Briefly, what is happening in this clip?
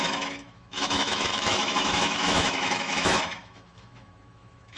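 Gouge cutting into a bark-edged log blank spinning on a wood lathe: three long passes of loud cutting over the lathe's running hum, with sharp knocks as the uneven blank hits the tool.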